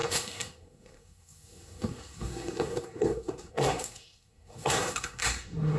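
Scattered knocks, clicks and rustles of food and packaging being handled on a kitchen counter, with one sharper knock a little under three and a half seconds in.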